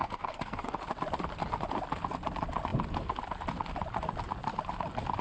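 Hoofbeats of a group of Standardbred horses moving at the pace (andadura), a rapid, overlapping clatter of many hooves.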